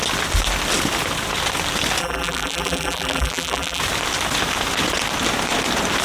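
Heavy rain falling steadily on the fabric of an Idoogen Snail Box one-touch tent, heard from inside, with many sharp individual drop hits. Two dull thumps, a little after the start and near the middle, come from movement on the padded tent floor.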